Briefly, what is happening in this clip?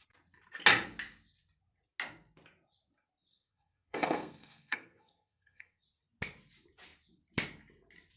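A series of separate metal clunks and knocks from air rifle parts being handled, about six of them.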